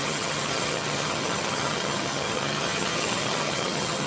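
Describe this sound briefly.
Steady jet engine noise of a Tu-154B-2 airliner's three Kuznetsov NK-8-2U turbofans, heard from the ground as it flies low: a continuous rushing sound with thin steady whines on top.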